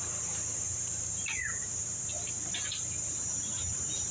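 Steady high-pitched drone of insects in the trees, with a few short bird chirps over it, the clearest a quick falling chirp about one and a half seconds in.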